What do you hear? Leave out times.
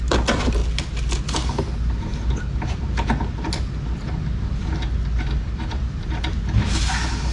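Small scattered clicks and rattles of hardware being worked loose by hand from a riding mower's seat-mounting bracket, over a steady low rumble.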